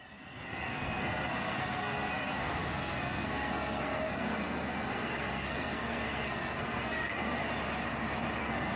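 Long-reach excavator's diesel engine running at a distance as a steady noise with a faint hum, with one sharp click about seven seconds in.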